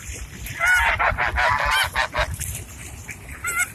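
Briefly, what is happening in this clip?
A flock of white domestic geese honking over and over in short, overlapping calls as they crowd in to be hand-fed.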